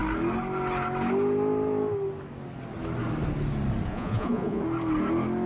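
Car engine revving hard, heard from inside the cabin as the car is thrown around on a drift ride-along. Its pitch rises and falls again and again, dipping briefly about two seconds in.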